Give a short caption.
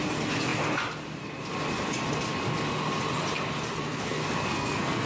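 Toilet-roll and kitchen-towel bundling and packaging line running.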